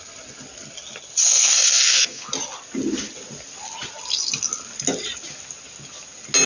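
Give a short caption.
Raw falafel going into a wok of hot oil.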